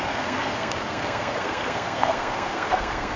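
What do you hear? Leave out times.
Shallow river flowing steadily.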